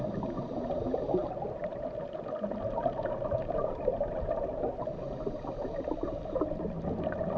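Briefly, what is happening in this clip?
Underwater ambience picked up by a submerged camera: a steady, muffled rush of moving water, broken by a few short low thumps at irregular intervals.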